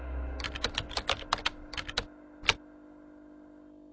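Computer keyboard typing: a quick run of about a dozen keystrokes over a second and a half, then one last separate keystroke a moment later.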